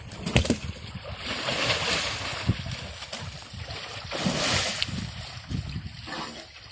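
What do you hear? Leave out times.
Muddy water sloshing and splashing around an Asian elephant as it wades at the edge of a pool and climbs out onto the bank, in irregular surges.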